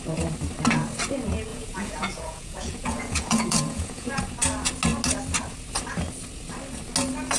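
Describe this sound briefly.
Metal spatula scraping and clinking against a stainless steel wok as minced garlic is stirred in hot oil, over a frying sizzle.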